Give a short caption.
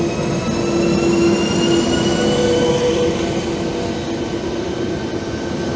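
České dráhy InterPanter (class 660) electric multiple unit rolling slowly in along the platform. Its steady electrical hum and whines rise in pitch, over wheel and rail noise that gets louder as the cars pass close by.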